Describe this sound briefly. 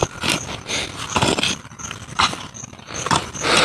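A mattock strikes and scrapes into stony soil in irregular strokes.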